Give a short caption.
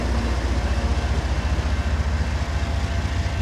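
Freight hopper cars rolling past with steady rail noise.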